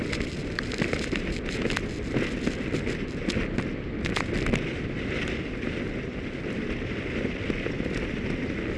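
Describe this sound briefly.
Steady wind rush and buffeting on the camera microphone of a skier towed at speed behind a snowmachine, with scattered sharp ticks here and there.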